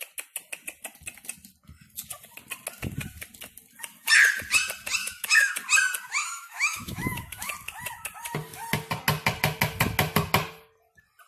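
Young Frenchton (Boston terrier x French bulldog) puppies yelping and whining in high, falling cries, loudest from about four seconds in, over a rapid patter of small clicks. The cries stop shortly before the end.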